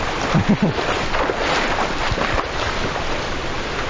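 Rushing river water along a rocky shore, mixed with wind buffeting the microphone, which sets off a few low thumps about two and a half seconds in. A brief shout comes just under a second in.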